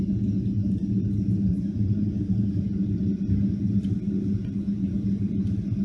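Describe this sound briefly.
Steady low cabin hum inside a parked Boeing 757-200.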